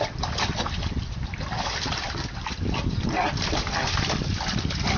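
German shepherd puppy splashing and pawing water in a plastic tub, a rapid, irregular churning of splashes. A short higher-pitched cry about three and a half seconds in.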